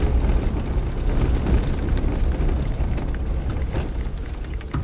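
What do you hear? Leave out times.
Suzuki Jimny driving along a dirt road, heard from inside the cabin: a steady low engine and tyre rumble with scattered light knocks.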